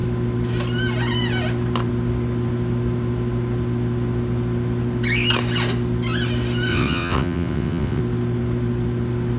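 Jaguar E-Type's clutch pedal and hydraulic clutch linkage squeaking as the clutch is pressed and released, about five short high squeaks, mostly in pairs a few seconds apart, over a steady low hum.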